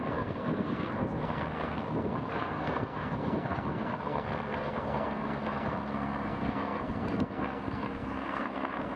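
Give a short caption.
MBB Bo 105 twin-turbine helicopter flying display manoeuvres overhead. Its rotor and turbines make a loud, steady sound whose pitch shifts now and then as it climbs and turns.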